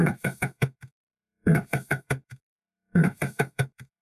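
A short run of knocks, about five quick strokes that fade away, repeated identically about every second and a half, three times over.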